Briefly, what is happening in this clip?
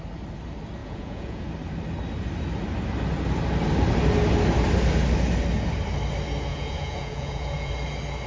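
Class 56 diesel locomotive approaching and passing at speed.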